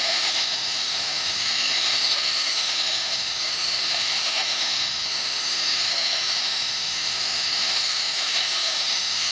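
Angle grinder with a cutting disc slicing a slit into a metal part clamped in a vise, running steadily under load. The grinding hiss is continuous and even, with no break.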